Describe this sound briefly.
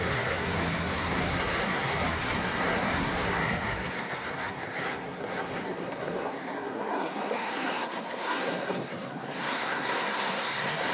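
A passenger train moving slowly through the station.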